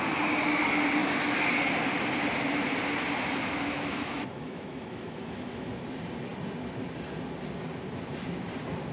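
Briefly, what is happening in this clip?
A passenger train's locomotive runs directly below with a steady hum over rushing noise.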